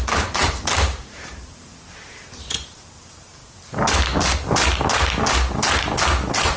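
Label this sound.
baking tray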